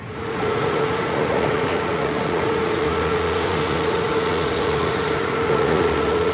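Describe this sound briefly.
Heavy demolition excavators at work.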